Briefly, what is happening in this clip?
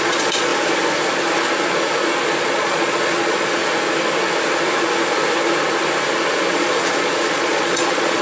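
Samsung Ecobubble WF1804WPU front-loading washing machine running mid-cycle, a steady whirring hiss with a low hum.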